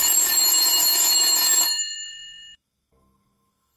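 Old rotary desk telephone bell ringing once for about two seconds for an incoming call, its tones fading away shortly after the ring stops.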